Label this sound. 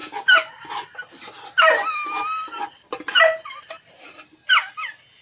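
dog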